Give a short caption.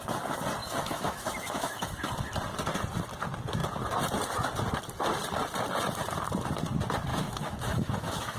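Hooves of a ridden marchador horse thudding and scuffing on stony dirt as it moves quickly about a corral, in a dense, irregular run of strikes.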